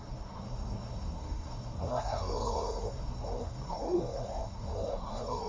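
A cat yowling: a run of drawn-out, wavering calls beginning about one and a half seconds in. The first and last calls are the longest, the first sliding down in pitch.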